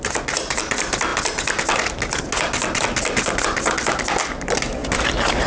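A deck of tarot cards being shuffled overhand between the hands: a rapid, continuous patter of cards slapping and sliding against each other.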